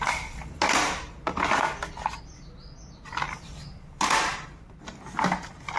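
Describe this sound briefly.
Plastic audio cassette cases clacking and clicking against one another as they are picked up and sorted by hand, in an irregular run of sharp knocks, some in quick pairs and clusters.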